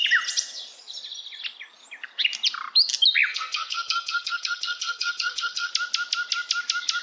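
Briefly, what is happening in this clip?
A songbird singing: quick varied chirps and twitters throughout.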